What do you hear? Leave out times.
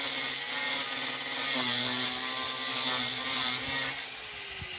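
Electric power grinder cutting through the head of a rusted, seized bolt, its motor whine dipping and wavering in pitch as it bites into the metal.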